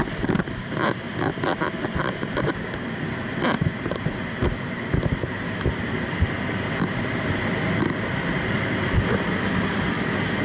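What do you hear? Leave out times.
Steady engine and propeller noise of a jump plane heard from inside the cabin, mixed with wind rushing in at the open exit.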